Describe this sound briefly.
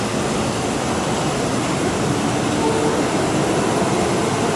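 MTR M-Train, a Metro-Cammell electric multiple unit, running through an underground station without stopping, heard behind platform screen doors.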